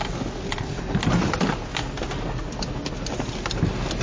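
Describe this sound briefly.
A four-wheel-drive vehicle's cab rattling and clinking as it drives slowly over a rough, muddy off-road trail, with its engine running low underneath.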